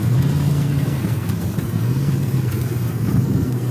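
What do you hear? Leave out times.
Pickup truck engine running, its pitch rising and easing off several times as it moves.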